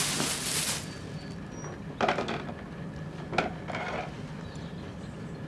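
Rummaging among boxes of belongings: a burst of rustling that lasts about a second and a half, then a few shorter rustles and a light knock about three and a half seconds in, over a faint steady room hum.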